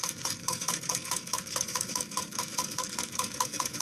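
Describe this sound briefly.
Hog Stirling engine running and driving a Wilesco tin woodcutter toy by a rubber belt.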